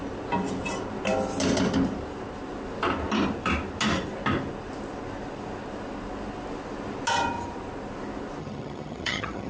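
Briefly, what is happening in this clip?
A wooden spatula scraping and knocking against a stainless steel cooking pot and a serving dish as curry is scooped out.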